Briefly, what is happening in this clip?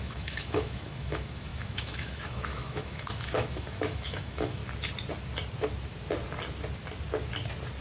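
A mouth crunching and chewing pieces of baked clay pot.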